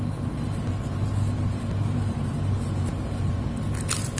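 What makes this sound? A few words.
tweezers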